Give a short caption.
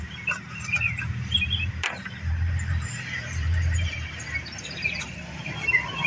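Small birds chirping and twittering over a low steady rumble of distant machinery, with a few sharp clicks and knocks from hands handling the engine's starter housing.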